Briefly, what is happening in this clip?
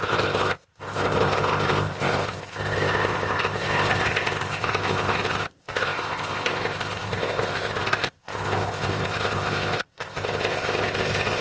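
Scroll saw running steadily, its fine reciprocating blade cutting the curved outline of a thick layered wood blank. The sound stops abruptly for a moment several times.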